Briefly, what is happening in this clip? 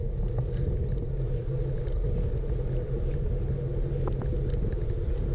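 Wind buffeting the camera's microphone as a minivelo bicycle is ridden fast, a loud, steady rush with a low rumble and a few faint ticks.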